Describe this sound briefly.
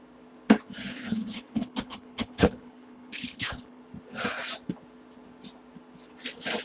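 Utility knife slicing through the packing tape on a cardboard box, with short scrapes, rustles and clicks as the cardboard flaps are worked open and a paper sheet is pulled out.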